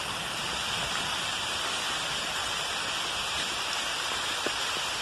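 Steady rain falling through the forest canopy, an even hiss of drops on leaves, with a faint tick or two near the end.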